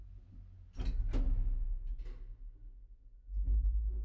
pension Spree, Wilmersdorf, Berlin - lift, wooden staircase, walking
Sonopoetic paths Berlin